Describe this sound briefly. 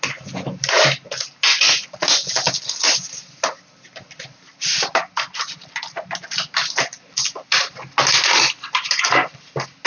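Plastic shrink wrap being cut and torn off a trading-card box, and a foil card pack torn open and its wrapper crinkled. The sound comes in irregular bursts of crackling and rustling.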